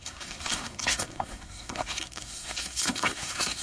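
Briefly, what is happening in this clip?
Plastic Blu-ray case being handled and opened: crinkling and rustling with a run of sharp clicks and snaps.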